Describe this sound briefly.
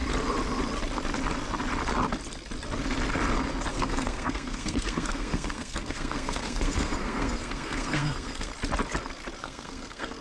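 Mountain bike riding down a dirt and stone trail: tyres rolling over the ground and the bike rattling and knocking over bumps and rocks.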